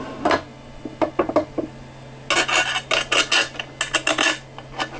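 Resin vat of an Anycubic Mono X resin 3D printer clicking and clattering against the printer as it is set in place and shifted by hand, a quick run of knocks that is densest around the middle. The vat moves freely because its securing pins are not yet tightened.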